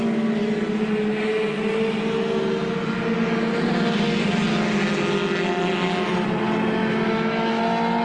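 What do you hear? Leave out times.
Several Mini Stock and Hornet four-cylinder race car engines running at speed together on the oval, their pitches rising and falling as the cars lap and pass.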